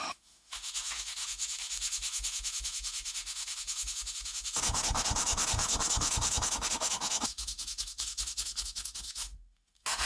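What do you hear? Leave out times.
Sandpaper rubbing on a new wooden cleaver handle, in several short edited clips: a steady scratching stretch.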